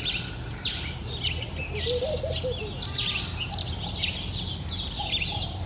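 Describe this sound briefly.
Dawn chorus of many small birds chirping rapidly and without pause in the trees, over a steady low background rumble.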